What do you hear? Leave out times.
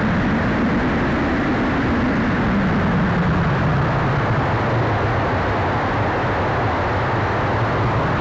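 Loud, distorted rush of air over a model rocket's onboard camera as the Estes Cosmic Explorer climbs on its upper stage, with a low drone underneath that slowly falls in pitch.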